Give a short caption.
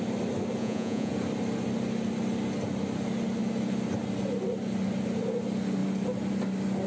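Kobelco SK200 hydraulic excavator's diesel engine running steadily while the machine works its boom and bucket.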